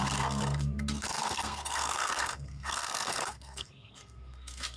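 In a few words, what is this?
toy vehicles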